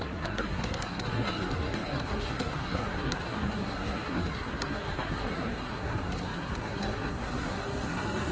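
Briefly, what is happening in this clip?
Motorcycle running steadily at road speed, with loud, constant wind rush over the microphone.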